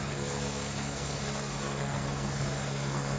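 Helicopter idling on the ground with its rotor turning, a steady low hum of engine and rotor with a thin high whine on top.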